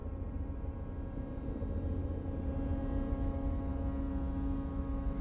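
Steady low rumble of cargo ships' engines on the river, with a held low tone joining about a second in.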